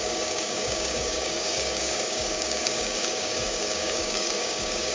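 Steady frying sizzle of diced onion, green bell pepper and tomato in a hot nonstick skillet.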